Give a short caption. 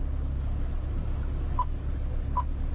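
Boat engine running steadily, a low, even rumble heard from inside the pilothouse cabin.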